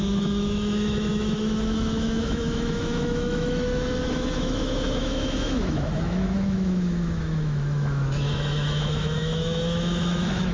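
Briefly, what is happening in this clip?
IAME X30 125cc two-stroke kart engine at racing speed. Its pitch climbs steadily on the straights and drops sharply under braking into corners, several times over.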